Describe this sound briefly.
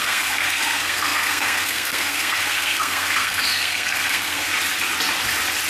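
Whole tilapia just laid into a pan of hot oil, sizzling steadily as they fry.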